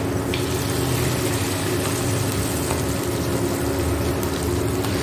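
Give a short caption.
Battered chicken pakoras deep-frying in hot oil in a pan, with a steady sizzle and bubbling of the oil.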